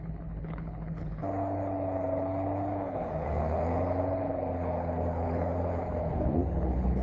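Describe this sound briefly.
Lada Niva 4x4's engine running and revving, its pitch rising and falling.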